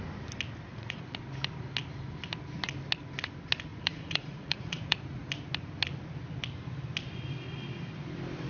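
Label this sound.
parakeet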